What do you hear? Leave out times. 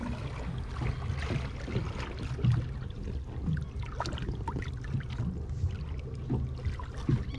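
Water lapping and splashing against the side of a small open boat as a grey whale surfaces alongside, over a steady low wind rumble on the microphone. Short splashes come throughout.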